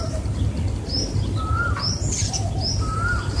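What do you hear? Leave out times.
Small birds chirping.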